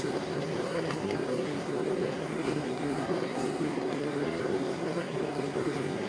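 Steady electric hum of a rolled ice cream machine's refrigerated cold plate running, with a few faint light clicks of metal tongs against the steel plate.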